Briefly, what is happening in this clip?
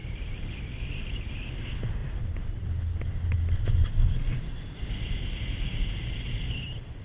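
Steady low rumble and wind on the microphone during a ride on a 1993 Poma four-seat chairlift, with a faint wavering high whine from the line.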